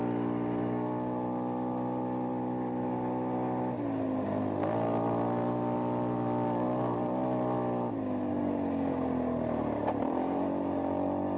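ATV quad engine running under way at a steady pitch. The note dips and climbs back a few times as the throttle changes, first about three and a half seconds in and again near the end.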